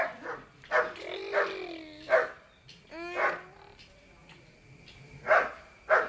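A dog barking: a run of short barks, then two sharp barks in quick succession near the end.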